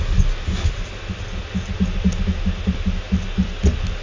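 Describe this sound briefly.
Soft bumps and light clicks of hands and a wooden modeling tool working wet clay on a tabletop, pressing and smoothing the clay.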